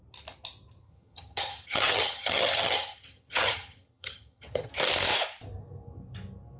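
Cordless impact wrench hammering in four short bursts, tightening the nuts that clamp a Vespa's split wheel rim halves together. A few light clicks of the socket going onto the nuts come first.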